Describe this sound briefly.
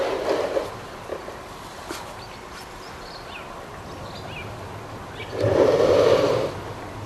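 Handling noise from a StreamPro ADCP float being turned by hand on its case for a compass calibration.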